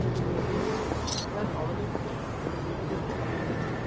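City street ambience: a steady rumble of road traffic with voices of passers-by in the background, and a short hiss about a second in.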